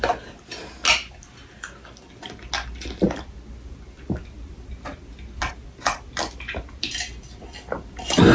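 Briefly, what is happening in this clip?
Close-up mouth and handling noises of a person eating and drinking from a tumbler: small scattered clicks and sips.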